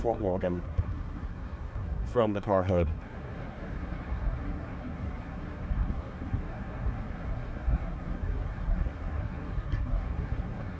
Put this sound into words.
Soundscapes > Urban
Ferry between Dauphin Island and Fort Morgan, Alabama docking. Summer late afternoon, engines, passengers, seagulls, wind.